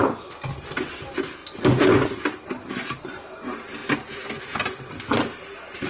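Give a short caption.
Irregular knocks and clunks of hands working on fittings inside a washbasin cabinet.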